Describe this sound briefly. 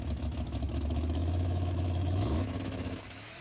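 Procharged big-block third-generation Camaro drag car's engine held at high revs on the starting line.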